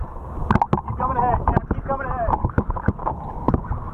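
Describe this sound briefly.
Wind buffeting a camera microphone on a moving sportfishing boat, over the low hum of the boat's engines and rushing water, with indistinct crew voices now and then.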